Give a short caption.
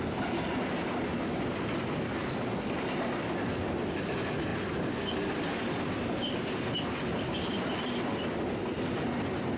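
Fully loaded intermodal freight wagons carrying semi-trailers rolling past close by: a loud, steady rumble and rattle of steel wheels on the rails.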